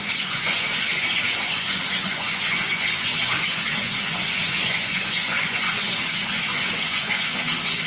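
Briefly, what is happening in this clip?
Steady rush of water running and churning in a fish aquarium.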